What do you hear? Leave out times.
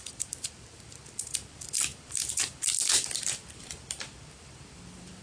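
Plastic handling sounds.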